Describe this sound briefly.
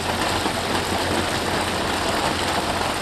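Steady rain falling, an even, unbroken hiss of drops.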